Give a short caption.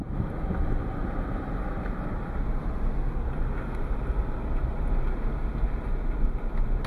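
Steady rumble of a vehicle driving along, heard from inside the cab, with wind buffeting the microphone.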